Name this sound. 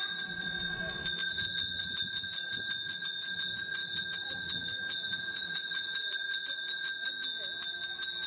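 temple bell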